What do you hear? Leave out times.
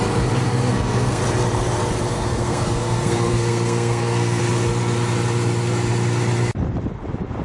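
Motorcycle engines drone steadily as they cruise alongside a car at highway speed, over road and wind rush through the open window, their pitch drifting slowly with speed.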